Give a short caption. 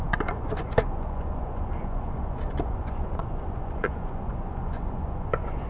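Crows foraging for peanuts right by the camera.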